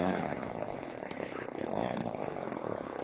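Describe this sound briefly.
Small engine of a radio-controlled model airplane.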